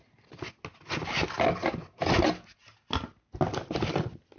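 Cardboard box and molded pulp packaging inserts rustling and scraping in a series of short, irregular bursts as an audio interface is worked out of its box.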